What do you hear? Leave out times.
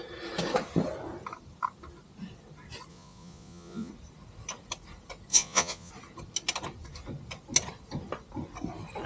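Hand tools on a car engine.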